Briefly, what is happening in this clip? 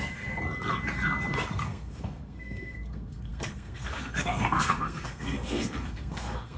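French bulldogs play-fighting.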